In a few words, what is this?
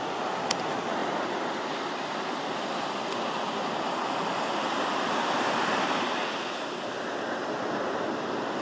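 ocean surf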